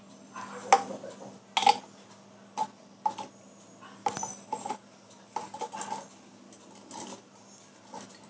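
Watermelon chunks tipped from a bowl into a clear plastic blender jar: a sharp knock at the start, then a string of soft, irregular knocks and thuds as the pieces drop and slide in.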